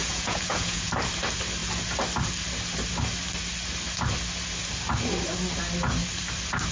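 Minced garlic frying in oil in a nonstick pan: a faint sizzle with scattered small pops and crackles, irregularly spaced.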